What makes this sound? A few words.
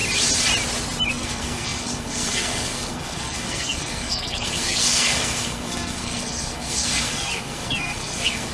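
scythe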